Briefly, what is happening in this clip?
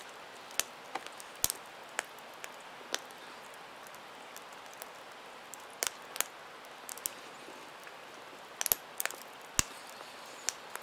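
Wood campfire crackling, with irregular sharp pops and snaps, a few of them louder.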